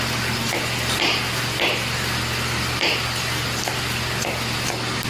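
Irregular light knocks and clicks of hand work with food on a kitchen counter, about eight of them spaced half a second to a second apart, over a steady low hum.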